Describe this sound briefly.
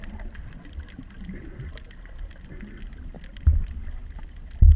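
Muffled underwater noise picked up by a submerged camera: a low rumble of moving water with scattered sharp knocks.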